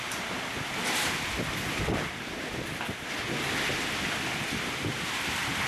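Kalbaishakhi (nor'wester) storm: strong wind gusting with heavy rain, the wind buffeting the microphone in irregular low rumbling surges.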